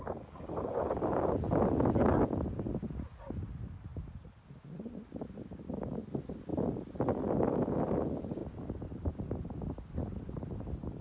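Wind buffeting the microphone, a loud low rumble that gusts up twice, about a second in and again near the end.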